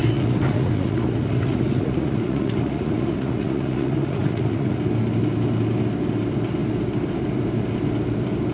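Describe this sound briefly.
Toyohashi Railway 3500-series tram's wheels squealing on the rails as it creeps slowly forward.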